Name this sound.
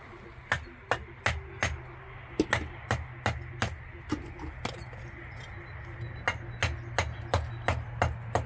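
striking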